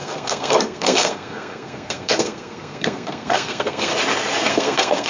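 Scissors slitting the packing tape on a cardboard box in a few quick, sharp strokes, followed by cardboard scraping and rustling as the box flaps are pulled open.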